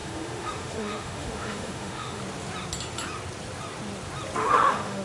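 A young elephant seal gives one short call, about half a second long, near the end.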